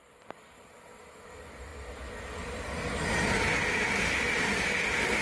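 A Heathrow Express Class 387 electric multiple unit running through at speed: the rumble and rush of wheels on rail build over about three seconds as it approaches, then hold loud and steady as the carriages pass close by. A single sharp click comes just under half a second in.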